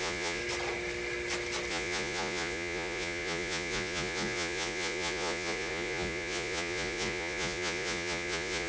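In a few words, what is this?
felting needle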